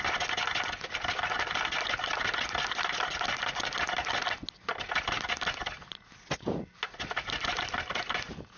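A plane shaving wood to trim it flush underneath. There is a dense, continuous scraping stretch for about five seconds, then shorter strokes with gaps toward the end.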